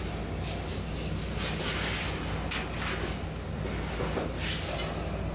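Hands pressing and rubbing over the fabric of shorts during a hip massage: soft repeated swishes of cloth, with one sharp click about three seconds in and a steady low hum underneath.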